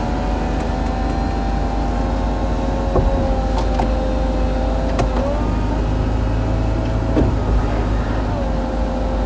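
The electric folding hard-top roof of a 2012 Mercedes-Benz SLK200 opening while its switch is held: a steady motor whine that dips in pitch twice, over a low steady hum. There are a few sharp clicks near the end.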